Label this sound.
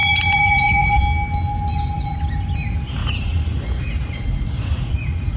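sheep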